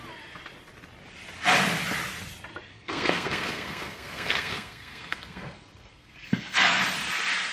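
Green plastic bucket scooping feed pellets out of a woven bulk bag, heard as three bursts of rattling pellets and rustling bag fabric, one about two seconds in, one a little past three seconds, and one near the end.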